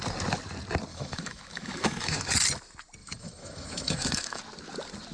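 Rustling and crackling of dry leaves and sticks with handling noise as someone moves on a creek bank, with one brief louder rush a little under two and a half seconds in.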